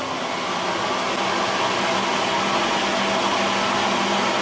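Countertop electric oven, just switched on to heat up, running with a steady fan whoosh and a low hum that grows slightly louder.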